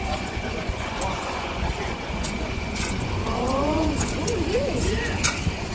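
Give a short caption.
Indistinct voices rising and falling in pitch, heard a few times with gaps, among scattered sharp clicks and knocks.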